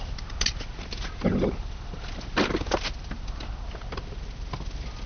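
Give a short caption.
Sharp plastic clicks and a short rustle as the cover plate is taken off a GFCI outlet.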